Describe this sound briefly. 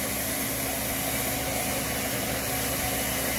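12 V DC fan of a bucket swamp cooler spinning up as it is switched on.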